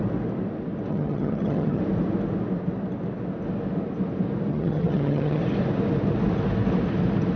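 Steady engine and road noise of a vehicle driving along, with a low hum.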